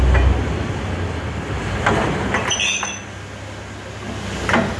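Borewell drilling rig machinery: a deep engine drone that drops away about half a second in, then several sharp metallic knocks and a brief high squeal.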